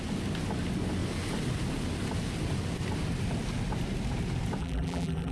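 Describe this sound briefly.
Heavy rain drumming on a car's roof and windshield, heard from inside the car, with a deep steady rumble underneath.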